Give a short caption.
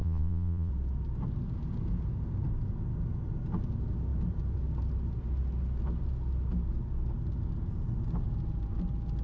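Ford Focus 1.6 petrol four-cylinder engine and road noise while driving.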